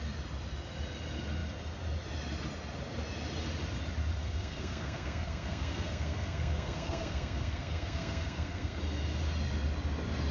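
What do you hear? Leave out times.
Freight train of container, tank and box wagons rolling past close by: a steady rumble of wheels on rail with thin, wavering high-pitched wheel squeal over it, growing slowly louder.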